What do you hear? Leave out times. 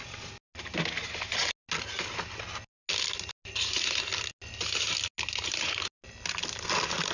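Restocking sounds: plastic yogurt cups, yogurt tubes and bottled drinks set down and shuffled into a fridge and a plastic bin. A quick run of taps, clatters and packaging crinkles, chopped by many short silent gaps, with a few sharper knocks standing out.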